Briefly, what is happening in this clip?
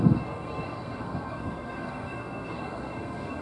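Railroad grade-crossing bells ringing steadily and repeatedly while the gates are down.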